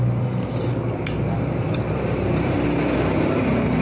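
Steady low rumble of background road traffic, with a few faint clicks of forks and spoons against bowls as people eat noodles.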